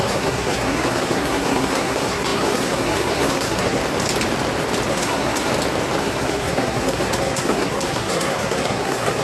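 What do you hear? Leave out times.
Steady rain falling, an even wash of sound with scattered sharper drop ticks on top.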